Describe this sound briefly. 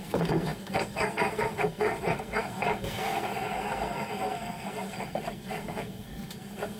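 Red clamp unscrewed up the threaded center shaft of a Pittsburgh Automotive mini tire changer: a quick run of scraping clicks.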